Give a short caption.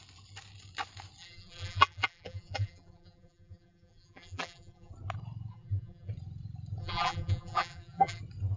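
Utensil scraping and clinking against a frying pan and plate as fried rice is served out of the pan.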